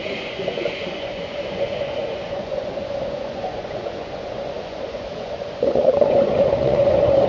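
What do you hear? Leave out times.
Scuba regulator breathing underwater.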